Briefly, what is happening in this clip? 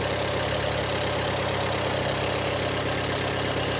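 Banger race car's carburettored engine idling steadily, freshly started.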